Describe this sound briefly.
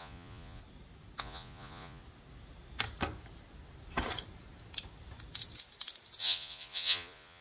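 Hard plastic toy play food clicking and tapping as the pieces are handled, pulled apart and set down on a wooden toy cutting board: scattered short clicks and knocks that come in clusters.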